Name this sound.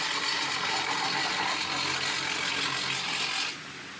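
roller door motor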